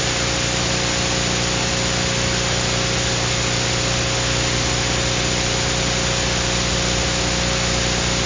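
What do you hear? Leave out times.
Steady hiss with a low mains hum and no other sound: the empty sound track of a transferred silent film.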